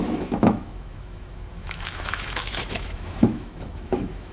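Hands handling something: a crackly rustling and crinkling stretch in the middle, with a few soft knocks at the start and twice near the end.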